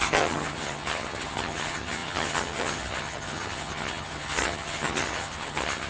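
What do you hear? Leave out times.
Thin plastic gloves crinkling and rustling in irregular bursts as the hands hold a hen and wipe her eyes and nostrils with a cloth.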